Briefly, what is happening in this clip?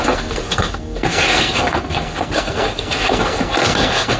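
A cardboard box being opened by hand: packing tape pulled and torn, cardboard flaps rustling and knocking as they are pulled open.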